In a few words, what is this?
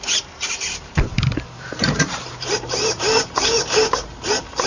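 servo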